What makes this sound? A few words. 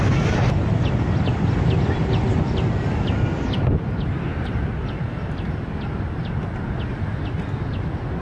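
footsteps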